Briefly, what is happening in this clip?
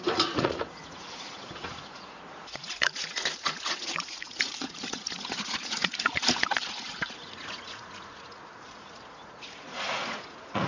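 Water poured from a clay jug into a metal basin to rinse vegetables.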